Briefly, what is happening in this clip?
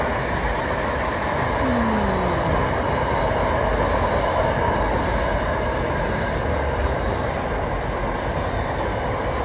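Container freight train rolling past: a continuous, even rumble of wagon wheels on the rails, with a steady high whine from the wheels.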